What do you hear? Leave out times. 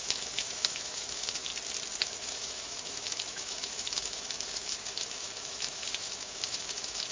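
Heavy wet snow falling: a steady fine hiss with many tiny irregular ticks of flakes striking surfaces.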